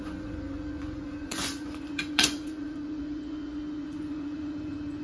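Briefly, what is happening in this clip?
Stick (arc) welding on steel.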